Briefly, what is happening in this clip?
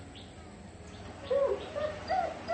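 German Shepherd puppy whimpering.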